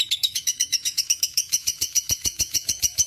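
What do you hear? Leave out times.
Lovebird singing a long, unbroken ngekek.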